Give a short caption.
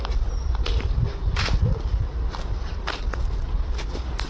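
Footsteps on dry leaf litter and twigs: irregular crunches and snaps as a person walks through woodland, over a steady low rumble on the microphone.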